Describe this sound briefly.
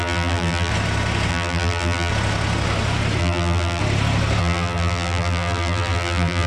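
Universal U445 DT tractor's diesel engine running steadily, heard from inside the cab, while the tractor pulls a rotary tiller through garden soil.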